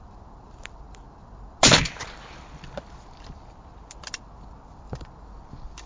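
A single shotgun shot about one and a half seconds in, a sharp report with a short tail. Faint scattered clicks and rustles follow.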